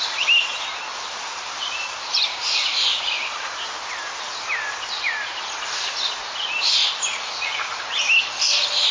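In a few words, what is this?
birds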